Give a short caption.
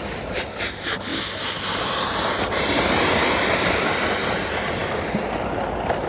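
Motorised LEGO train running past close by on plastic track.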